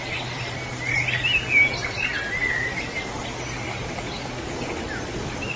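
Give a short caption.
Birds chirping and warbling intermittently, faint, over a low steady hum.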